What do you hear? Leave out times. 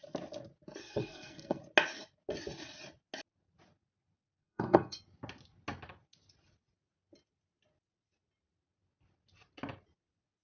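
Kitchen dishes and utensils clattering and clinking in uneven bursts.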